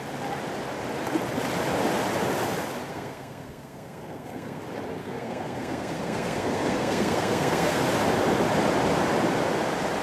Frankrijk - sea
recorded summer 2009